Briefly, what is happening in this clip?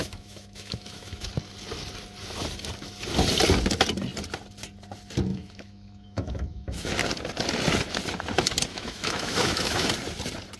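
Gloved hands rummaging through a recycling bin full of cardboard, plastic bags and paper: continual rustling and crinkling of plastic and paper with irregular knocks of cardboard boxes being moved.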